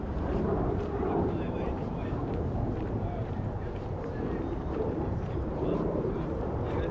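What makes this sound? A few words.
wind noise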